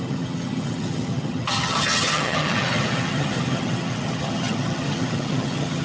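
A car drives by outside: its noise rises suddenly about one and a half seconds in and fades away over a second or so, over a steady low electrical hum.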